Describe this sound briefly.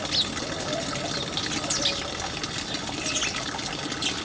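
House sparrows chirping: short, sharp cheeps at irregular intervals.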